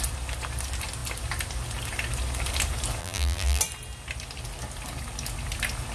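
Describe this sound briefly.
Pork empanadas deep-frying in hot oil: a steady sizzle full of small crackles and pops.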